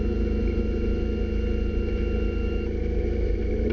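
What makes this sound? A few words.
motorboat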